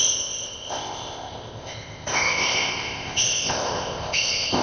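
Badminton rackets striking a shuttlecock in a doubles rally: about five sharp pings roughly a second apart, each ringing on in the large hall.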